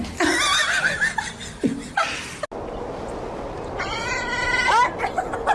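Domestic cats vocalising: a wavering yowl lasting about a second near the start, then, about four seconds in, a run of short rising-and-falling meows.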